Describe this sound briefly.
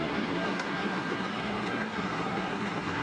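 Wirtgen W2200 cold milling machine at work: its diesel engine running under load and the milling drum grinding up the asphalt surface, a loud, steady din with a constant low hum.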